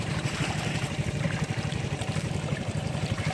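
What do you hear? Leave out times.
Water pouring steadily through a narrow cut in a mud bank, over a bamboo screen into a woven bamboo basket, with a steady low hum underneath.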